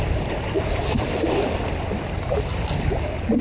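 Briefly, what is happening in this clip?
Lake water lapping at the shore in small, irregular plops over a low steady rumble.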